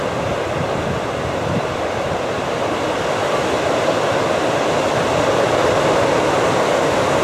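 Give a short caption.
Ocean surf breaking and washing up a beach.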